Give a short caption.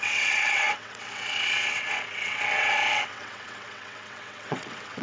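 A few clicks.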